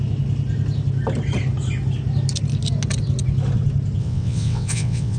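Scattered light metallic clicks and taps as a screwdriver and the cam chain knock against the metal of a small motorcycle engine's cylinder, over a steady low hum.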